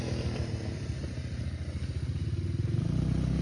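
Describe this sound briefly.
An old four-wheeler ATV's engine running under throttle, revving up and easing off repeatedly as it is ridden through grass and mud, louder and quieter as it moves away and comes back.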